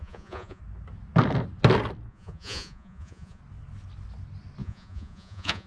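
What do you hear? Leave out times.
Clicks and knocks of small hardware and tools being handled on a workbench.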